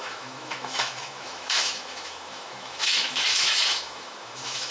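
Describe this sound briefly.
Scattered clinks and clatters of hand tools and parts being handled while a new battery is fitted to a motorcycle.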